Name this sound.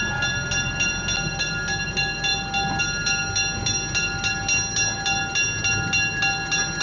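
train bell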